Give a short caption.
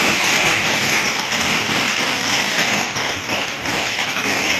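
Ground fountain firework ('flower pot') spraying sparks: a loud, steady hiss thick with crackles.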